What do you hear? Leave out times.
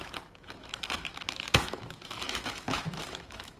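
Plastic poly mailer bag crinkling and rustling as it is cut with scissors and pulled open, with a couple of sharp clicks.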